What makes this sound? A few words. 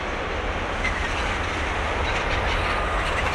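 jet engine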